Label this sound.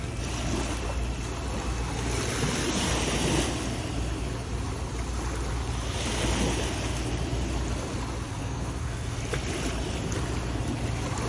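ocean waves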